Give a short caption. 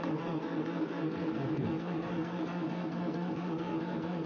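Homemade magnet-and-air-core-coil generator running, its rotor turning at around 1000 rpm: a steady, even mechanical hum and whir.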